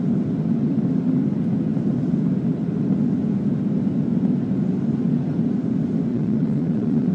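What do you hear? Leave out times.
Steady cabin noise of a Boeing jet airliner in flight, heard from a window seat: a low, even rumble of engines and airflow.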